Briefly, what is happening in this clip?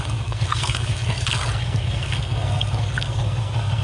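Water dribbling and sloshing in an ice-fishing hole as a smallmouth bass is lowered back into it and released, with a few soft splashes over a steady low hum.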